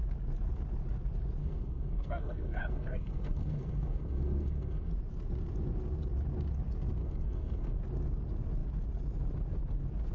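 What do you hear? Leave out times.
Steady low rumble of a vehicle driving on a gravel road, engine and tyre noise heard from inside the cab.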